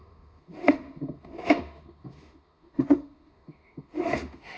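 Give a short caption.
A kitchen knife paring the skin off a raw potato, a faint steady scraping.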